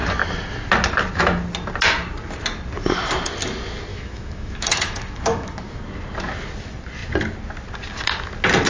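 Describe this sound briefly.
Metal clicks and clinks of a wrench on a bolt of a steel antenna mount.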